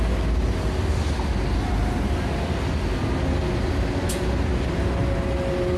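Street traffic noise: a steady low rumble of passing vehicles. A single sharp click sounds a little past three and a half seconds in.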